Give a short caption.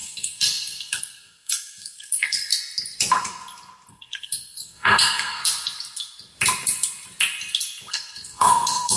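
Water droplets dripping into a pool in a cave.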